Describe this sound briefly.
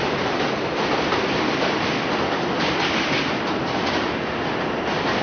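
An R160A-2 subway train pulling away from the station.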